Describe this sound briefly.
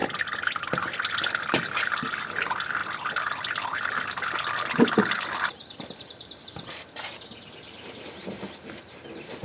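Gear oil overflowing from a front differential's level hole in a thin stream into a catch pan.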